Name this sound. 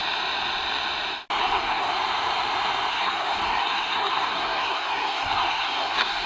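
ambient noise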